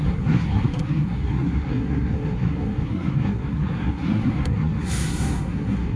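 Dwarf hamster nibbling a piece of carrot: faint crunching clicks, with a brief rustle of wood-shaving bedding about five seconds in, over a steady low rumble.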